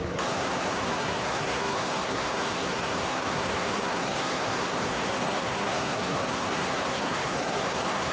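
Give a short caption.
Shallow mountain stream rushing over stones close by, a loud, even rush of water.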